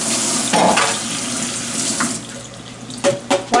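Kitchen tap water runs over a slit leek and splashes into a stainless-steel sink as the leek is rinsed clean of dirt. The water stops a little past halfway through. Near the end come a few sharp knocks of a knife against a wooden cutting board.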